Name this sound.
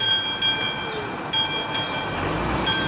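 crossing bell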